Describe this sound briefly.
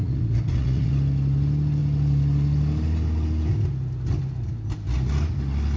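1954 Dodge M43 military ambulance's flathead straight-six engine running as the truck drives off at low speed. Engine pitch rises and falls through the gears.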